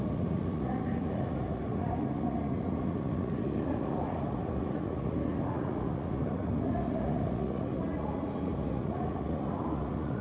General atmosphere Gare Du Nord, Paris.